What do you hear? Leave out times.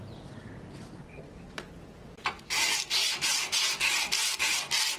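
Steel sword blade being sanded by hand with a roll of sandpaper.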